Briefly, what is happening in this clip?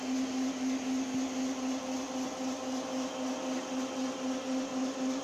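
Pet food processing line machinery running: electric motors hum loudly and steadily, with a slight regular pulsing.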